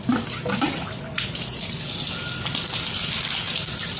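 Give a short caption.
Water sprayed onto a bird's perch and feet in a wire cage: a few small knocks.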